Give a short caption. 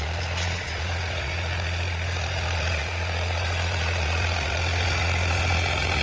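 John Deere tractor's diesel engine running steadily under load as it pulls a tillage implement through dry soil.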